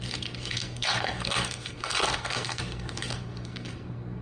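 Crinkling of a baseball card pack's wrapper as it is torn open and handled, in a run of sharp crackles that are loudest about one and two seconds in and die down after about three seconds.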